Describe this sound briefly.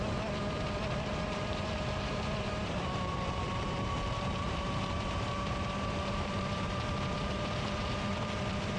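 125cc two-stroke KZ shifter kart engine at full throttle, heard onboard. Its pitch climbs slowly and drops at each gear change.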